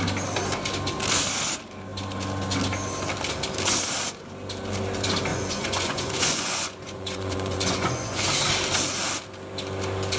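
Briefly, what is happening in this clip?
Rotary pouch packing machine with a volumetric cup filler running.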